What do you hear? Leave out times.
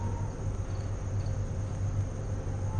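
Steady electrical hum and hiss from a live webcam's audio feed, with faint short chirps scattered through it.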